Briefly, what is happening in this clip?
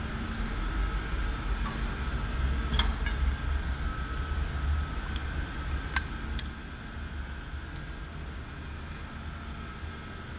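Steady machinery drone with a low rumble, with a few sharp metal clinks of steel drill rods and a core barrel being handled.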